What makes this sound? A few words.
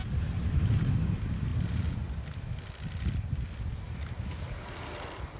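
jet engine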